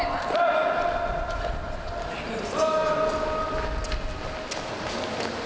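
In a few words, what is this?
human voice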